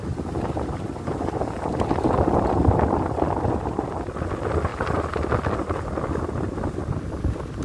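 Car rolling slowly along a snow-covered street: a steady rough, crackly rushing of tyres in snow mixed with wind on the microphone, swelling a little in the middle.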